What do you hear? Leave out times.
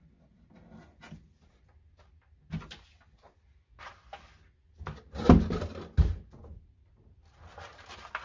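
Cardboard box and paper leaflets being handled during unpacking: scattered rustles and bumps.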